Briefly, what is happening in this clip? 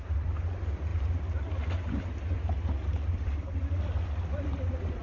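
Wind buffeting the microphone over the wash of small sea waves against shoreline rocks.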